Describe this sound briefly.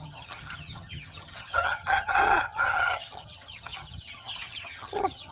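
Chickens clucking and calling.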